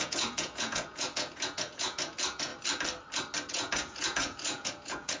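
Hand-pumped hydraulic jack in a shop press being worked to push a wheel hub out of its steering knuckle, making rapid, even clicking at about six clicks a second.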